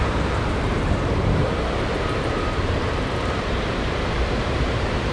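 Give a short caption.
Steady city street traffic noise, a dense rumble with no break.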